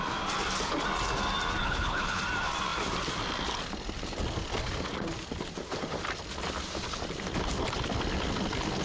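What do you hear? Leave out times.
Irregular knocking and rattling over a steady rumble, as of moving along a rough trail.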